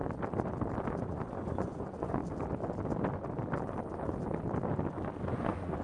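Steady wind noise buffeting the microphone of a bicycle-mounted action camera while riding, mixed with tyre and road rumble and frequent small rattling clicks.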